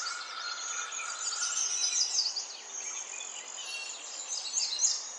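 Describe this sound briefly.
Small birds chirping faintly in the background, with quick high chirps and short calls repeating throughout.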